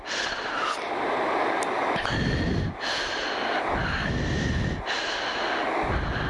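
A person breathing hard close to the microphone, about four heavy breaths that blow into it, each in a low rumble with a hiss between.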